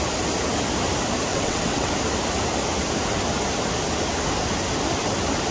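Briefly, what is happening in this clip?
Small waterfall cascading down stepped rock ledges in a mountain stream: a steady rushing of water.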